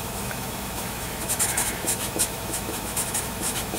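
Felt-tip marker writing on paper, a run of short strokes that come mostly from about one and a half seconds in, over a low steady hum.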